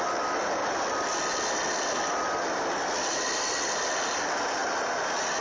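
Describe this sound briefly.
Caterpillar D8T dozer's C15 ACERT diesel engine running hard and loud under load, with the grinding clatter of the moving machine.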